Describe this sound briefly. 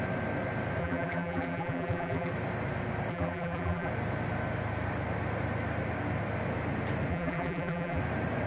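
Cabin noise of a Solaris Urbino IV 12 city bus on the move: steady running noise from the drivetrain and road, with a faint steady whine above it.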